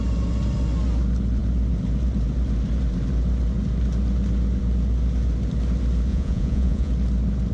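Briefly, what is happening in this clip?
A fishing boat's engine running steadily as a loud, low drone.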